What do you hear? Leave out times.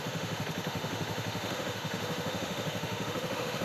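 Air-cooled single-cylinder four-stroke engine of a 2004 Kawasaki Bayou ATV idling steadily, heard close up. The owner hears a light knock or slapping at idle that he cannot tell apart from the engine's normal high-compression sound or a fault; the timing chain is snug and the timing is set.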